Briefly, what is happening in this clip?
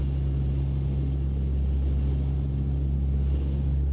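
Steady drone of a C-130's Allison T56 turboprop engines and propellers heard from inside the cabin: a constant low hum with several steady tones, while the aircraft climbs after takeoff.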